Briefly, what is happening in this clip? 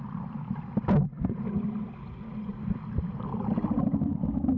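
Muffled water noise heard through a submerged camera: a steady low rumble of water moving around the camera, with scattered sharp clicks and knocks.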